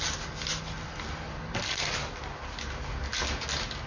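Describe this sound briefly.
Rustling and crinkling of plastic packets and stretchy fabric as small items are pushed into the pockets of a running belt worn at the waist.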